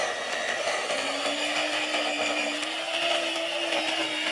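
Electric lawn edger running, its spinning blade cutting a shallow slit through the lawn turf. The motor runs steadily, its pitch rising a little after about a second and sagging slightly near the end as the load on the blade changes.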